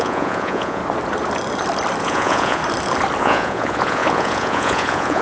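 Steady wash of small waves at the shoreline, with a few faint clicks.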